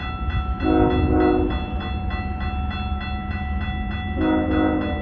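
Approaching train sounding its air horn, a chord of several notes: one blast of about a second, a second in, and another starting near the end, over a steady low rumble.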